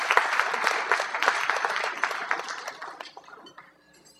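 Audience applauding, dense clapping that dies away about three seconds in.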